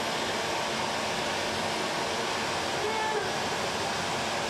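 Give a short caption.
Canister vacuum cleaner running steadily while the floor is vacuumed, a constant even whoosh of the motor and air.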